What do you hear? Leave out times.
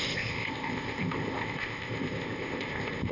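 A scuba diver breathing through a regulator, heard underwater through the camera housing.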